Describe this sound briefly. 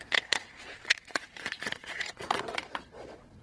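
Clear plastic wrapping crinkling and crackling as an MR16 LED bulb is pulled out of it, with handling of its small cardboard box.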